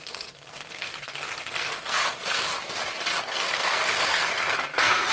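Protective plastic film being peeled off a PC case's glass side panel: a continuous crackling, tearing hiss with a few brief dips, louder near the end.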